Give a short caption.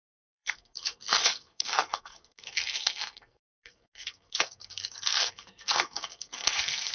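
Foil wrapper of a Panini football card pack crinkling and tearing as it is pulled open.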